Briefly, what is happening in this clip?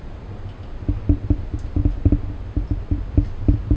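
Camera handling noise.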